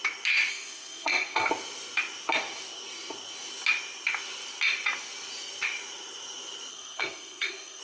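Wooden rolling pin knocking against a hard countertop while rolling out dough: about a dozen sharp, irregular taps and clacks, the last pair near the end as the pin is set down.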